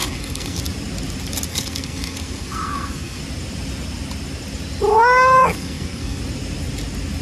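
Brown-tabby-and-white cat giving one short meow about five seconds in, its pitch rising then falling.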